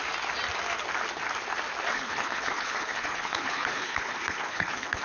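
Audience applauding. From about three and a half seconds in, one person's claps stand out sharply, about three a second.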